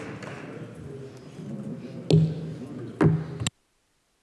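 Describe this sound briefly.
Background noise of the assembly hall fading away.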